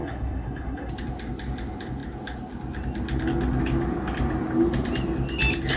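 Computer keyboard's Delete key tapped quickly over and over, faint clicks a few times a second, to catch the BIOS prompt during boot. A low hum comes in about halfway, and there is one sharper click near the end.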